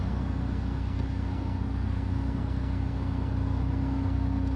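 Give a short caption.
Car engine idling steadily, heard from inside the car.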